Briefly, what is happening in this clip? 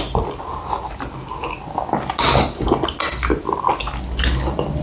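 A person biting into and chewing a large piece of soup-soaked fish.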